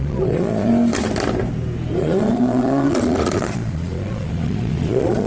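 Lamborghini Huracán V10 idling and blipped three times, each rev rising and falling back. Sharp crackles come near the rev peaks.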